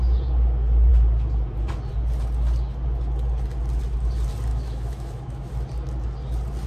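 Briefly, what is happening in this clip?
Light rustling and a few scattered small clicks of items being handled, over a steady low hum.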